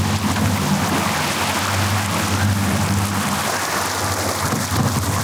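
Outboard motor running with a steady low hum under a loud rush of churning wake water and wind noise.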